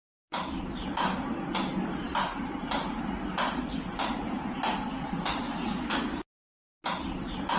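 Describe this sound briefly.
Plastic table tennis ball bounced repeatedly on a ping-pong paddle.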